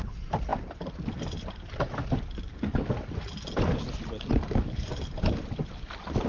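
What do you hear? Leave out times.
Wind buffeting the microphone and small waves slapping against the hull of an inflatable boat adrift at sea, with a low rumble throughout; low voices are heard now and then.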